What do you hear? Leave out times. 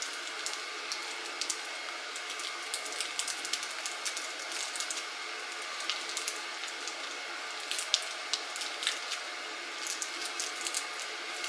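Tape and wrapping being peeled by hand off the swollen LiFePO4 pouch cells, which are coated in slimy goo: irregular small sticky crackles and squelches, over a faint steady hum.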